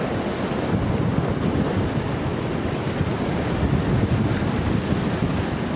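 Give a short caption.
Ocean surf breaking and washing, with wind buffeting the microphone.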